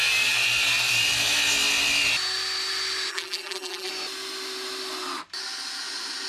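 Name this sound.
drill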